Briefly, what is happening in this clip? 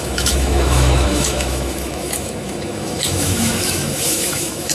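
Close-up chewing and mouth sounds of a person eating boiled duck.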